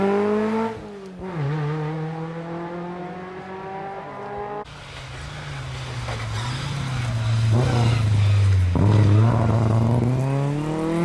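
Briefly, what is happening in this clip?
Rally car engines at full throttle on a special stage.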